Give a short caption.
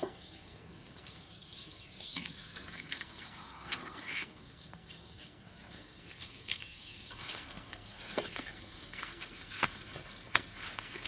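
Small birds chirping in short calls at intervals, over frequent clicks and rustles from hands working marinated chicken pieces in a steel plate and handling banana leaves.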